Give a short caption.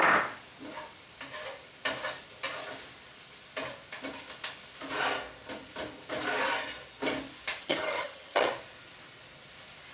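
Kitchen clatter.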